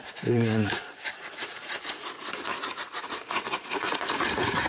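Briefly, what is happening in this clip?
Black ribbed cardboard perfume box being handled.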